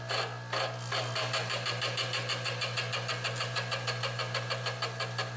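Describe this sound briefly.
Grinding attachment on a lathe running with a steady hum just after switch-on, as a form tool is ground against its small wheel to shape a radius.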